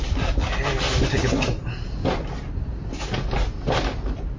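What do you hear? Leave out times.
Plastic RC tank model being lifted out of its styrofoam packaging tray and turned over by hand: rubbing and scraping of plastic against foam.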